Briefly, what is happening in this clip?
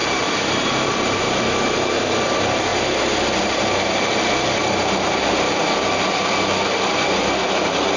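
MD902 Explorer NOTAR helicopter's twin turbine engines whining steadily, over the noise of its main rotor, as it lifts off and climbs overhead. It grows gradually louder.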